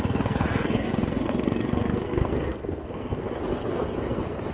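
Motorcycle engine running under way, heard from the bike itself, easing off slightly about three seconds in.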